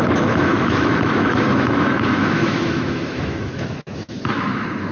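Spectators clapping and murmuring in a reverberant indoor tennis hall. The noise swells at once, fades over a few seconds, and cuts out briefly about four seconds in.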